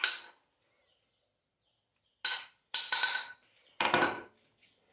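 Metal garlic mortar clinking and knocking as crushed garlic and salt are tapped and scraped out. There is a brief clatter at the start, then a pause, then a few sharp ringing metal clinks and one heavier knock about four seconds in.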